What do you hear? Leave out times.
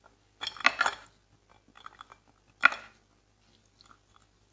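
Boiled potato chunks tipped from a saucepan into a stainless steel mesh strainer, landing in a series of short thuds.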